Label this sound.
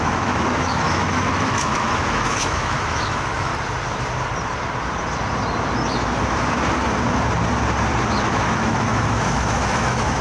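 bin lorry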